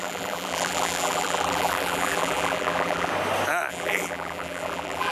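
City street traffic noise with car engines running, and a car horn sounding once, briefly, near the end.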